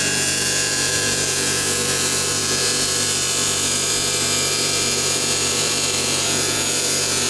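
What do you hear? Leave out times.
Electric stone saw running steadily, its blade grinding into a hard agate-filled nodule.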